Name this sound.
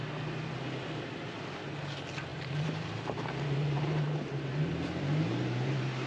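truck engine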